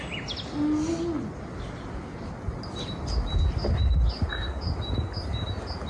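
Small bird chirping: short high notes, a few falling ones at first, then repeating about twice a second through the second half. A low rumble comes in about halfway through.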